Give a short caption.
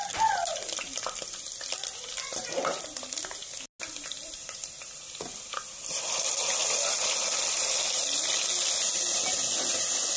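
Hot oil sizzling as food deep-fries in an aluminium pot, with a slotted metal spoon stirring and clinking against the pot a few times.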